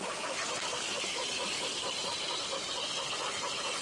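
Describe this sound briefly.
Pit bull-type dogs panting hard and fast in a steady, even rhythm of breaths while locked in a mating tie.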